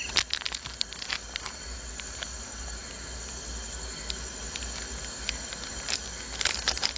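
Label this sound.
insects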